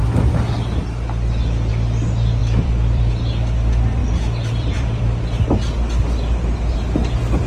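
Outdoor ambience: faint bird chirps over a steady low hum, with a few scattered light knocks.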